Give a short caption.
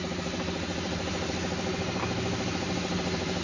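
A machine's motor running steadily, an even hum with steady tones that does not rise, fall or stop.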